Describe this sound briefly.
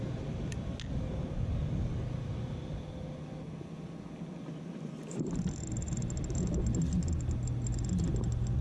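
Wind rumbling on a body-worn camera's microphone.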